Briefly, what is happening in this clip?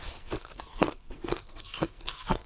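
Crushed ice being bitten and chewed, a fast, continuous crunching of ice between the teeth, picked up close by a clip-on microphone.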